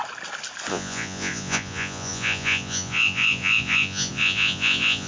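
Frog calling from the reed bed: a rapid series of short, evenly repeated croaks, about six a second, starting a couple of seconds in and briefly pausing partway. A low steady rumble and a single sharp click lie underneath.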